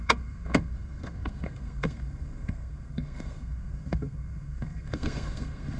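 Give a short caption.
Hand-tool clicks and small metal knocks as bolts are worked loose on a car seat's back frame, scattered irregularly over a low steady hum.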